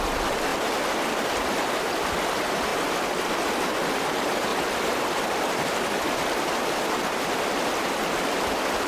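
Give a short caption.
Small mountain trout stream running over rocks.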